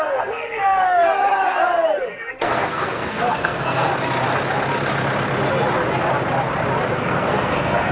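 Crowd of men shouting and cheering, many voices overlapping. About two seconds in it cuts abruptly to a dense crowd babble with a steady low hum underneath.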